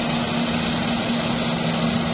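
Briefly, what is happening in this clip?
Yanmar combine harvester running steadily while harvesting, its diesel engine giving a constant drone over the clatter of the machine.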